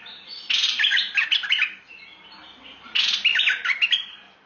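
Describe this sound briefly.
Caged stripe-throated bulbul singing.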